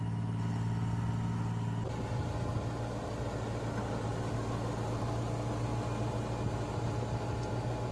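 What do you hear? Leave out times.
Tractor engines running steadily while pulling soil bed-forming implements, with a steady hum.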